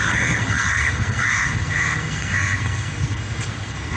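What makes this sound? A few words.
crow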